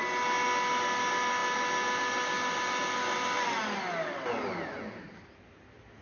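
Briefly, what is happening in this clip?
Bosch Universal Plus stand mixer's 800-watt motor running steadily as its beaters cream butter and shortening.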